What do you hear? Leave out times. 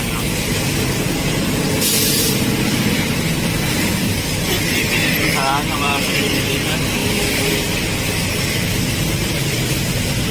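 Steady low rumble of idling and creeping road traffic and vehicle engines.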